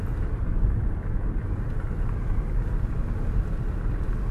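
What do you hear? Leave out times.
Steady low rumble of a car driving on the road.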